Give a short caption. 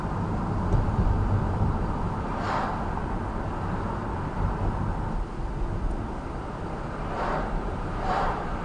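Steady low rumble of road vehicles.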